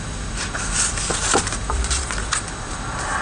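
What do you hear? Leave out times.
Paper craft cards and a clear plastic sleeve rustling and crinkling as they are handled, with a few sharp light taps.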